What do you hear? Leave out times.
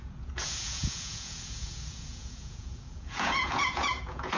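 Toy Gatling gun rattling with rapid mechanical clicks as it is fired, in three bursts.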